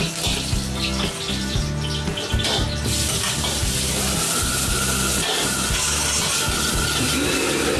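Metal ladle knocking and scraping against a steel wok while food sizzles in hot oil during stir-frying; the sizzling grows louder in the last second or so.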